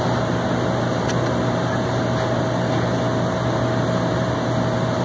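Steady room tone: an even hiss with a low hum and a faint, thin steady whine, unchanging throughout.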